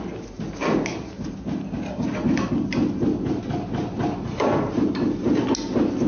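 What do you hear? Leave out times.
Hand tin snips cutting up into a folded piece of 1 mm colour-coated aluminium sheet: a run of short, sharp metal snips at irregular intervals.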